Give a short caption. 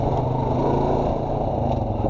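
Honda Rancher 420 ATV's single-cylinder four-stroke engine running steadily under way, heard close up from the rider's seat.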